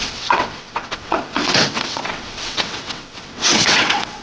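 Plastic toy car knocking and scraping on a plastic launch ramp as it is handled and set in place. About three and a half seconds in comes a short burst of clatter as the car is shot off along the ramp.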